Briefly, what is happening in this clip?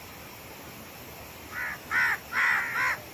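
Crows cawing faintly and repeatedly in quick runs of several calls.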